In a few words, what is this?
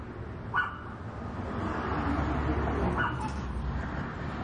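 dog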